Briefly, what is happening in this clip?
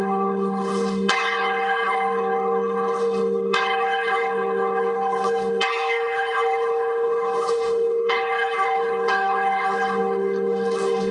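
Swinging bronze church bell on a retrograde (counterbalanced) mounting, swung by hand.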